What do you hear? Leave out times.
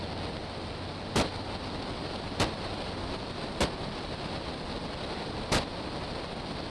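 Wind buffeting the microphone of a camera mounted outside a moving BMW drift car, over the car's running noise.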